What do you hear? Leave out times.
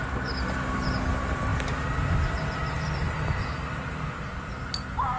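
Outdoor ambience: small birds chirping repeatedly over a steady low rumble.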